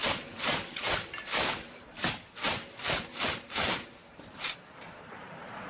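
Gunfire: a steady string of about a dozen sharp, loud shots, roughly two or three a second, which stops about four and a half seconds in. A steady rushing noise follows near the end.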